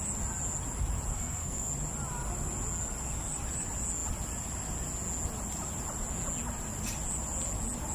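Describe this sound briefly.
Steady high-pitched chorus of night insects such as crickets.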